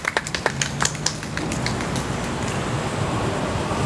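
Scattered hand clapping from a small audience that dies away about one and a half seconds in. It gives way to a steady low rumble of a passing road vehicle.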